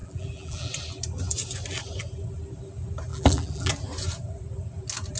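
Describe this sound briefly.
Irregular light clicks and taps of food containers and utensils being handled on a table, over a low steady room hum.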